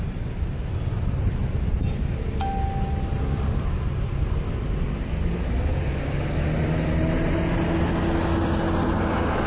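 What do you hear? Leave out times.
Congested road traffic: many engines running at crawling speed in a jam.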